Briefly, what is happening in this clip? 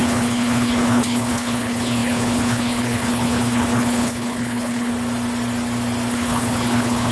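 Vertical milling machine running with a steady motor hum.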